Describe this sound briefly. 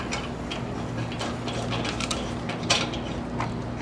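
Lug nuts being spun onto the wheel studs of a Toyota Sequoia's rear alloy wheel by hand: irregular light metallic clicks and clinks as the nuts turn on the threads and knock against the wheel. A low steady hum runs beneath.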